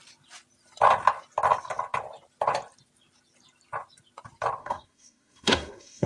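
Raw carrot slices set down one after another into an unglazed clay tagine base, making a string of faint knocks and taps in small clusters, the last two a little louder near the end.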